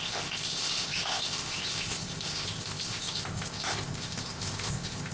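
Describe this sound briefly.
Spring rolls shallow-frying in hot oil in a nonstick pan, sizzling and crackling, with sharp clicks of a metal spoon against the pan as they are turned.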